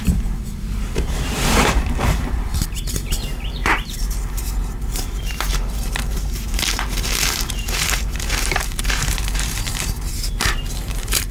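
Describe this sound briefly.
Blocks of dyed gym chalk crushed and crumbled by hand: continuous crunching and crackling, with a few sharp, loud snaps as larger pieces break apart.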